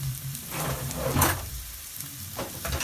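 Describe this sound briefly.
Meat patties frying in a little sunflower oil in a stainless steel pan, the fat sizzling steadily.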